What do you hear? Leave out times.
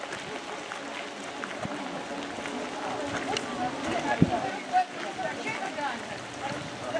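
Indistinct chatter of several people talking at once, with no single clear voice.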